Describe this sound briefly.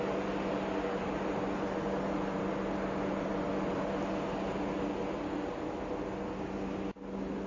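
Steady machinery hum aboard a cargo ship: a low steady tone with several higher tones over an even rush.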